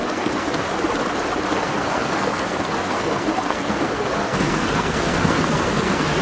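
Small river running over rocks in a shallow riffle: a steady rush of water that comes in just after the start and grows a little fuller about four and a half seconds in.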